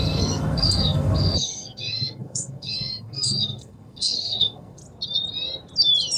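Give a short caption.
Small songbirds chirping continuously.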